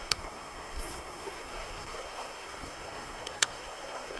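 Shallow river water flowing steadily over rocks and gravel, with two short sharp clicks, one just after the start and one about three and a half seconds in.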